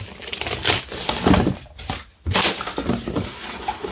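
Cardboard speedcube box being handled and slid open: paper-on-paper scraping and rustling, with a few sharper scrapes about one, one and a half, and two and a half seconds in.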